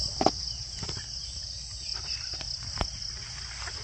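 Insect chorus, a steady high-pitched shrill from many insects, over a low rumble, with a few sharp clicks about half a second in and again near three seconds.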